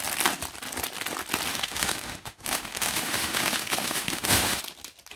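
Clear plastic bag holding small packets of diamond-painting drills crinkling and rustling in irregular crackles as it is handled.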